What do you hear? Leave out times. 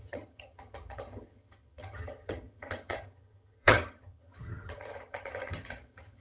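Packaging being handled and opened: a run of irregular rustles and small clicks.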